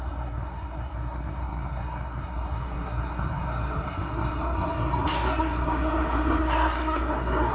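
Diesel freight locomotive approaching and drawing alongside, its engine's steady low drone growing louder, with a couple of brief hissing bursts near the end.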